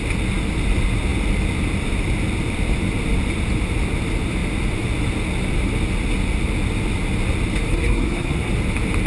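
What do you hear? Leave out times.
Steady cabin noise inside an Airbus A319 on final approach.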